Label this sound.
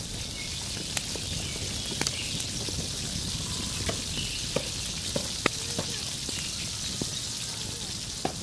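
frying meat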